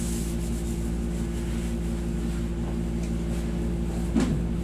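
Soft rubbing of hands and tissue on a man's cheeks and jaw over a steady low machine hum, with one brief sharp sound about four and a half seconds in.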